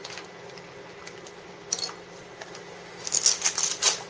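Plastic frame and silicone cushion of a ResMed Mirage Quattro full-face CPAP mask being handled and taken apart: light plastic clicks and rustling, with a single click about two seconds in and a quick run of clicks near the end.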